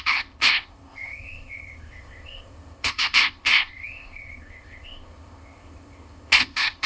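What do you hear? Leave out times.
White-rumped shama calling.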